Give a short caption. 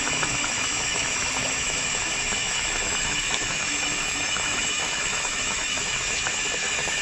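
A pot of green pigeon pea sauce simmering: a steady bubbling hiss, with three sharp clicks.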